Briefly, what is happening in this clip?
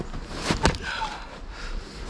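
A short-handled axe chopping and splitting firewood on a chopping block.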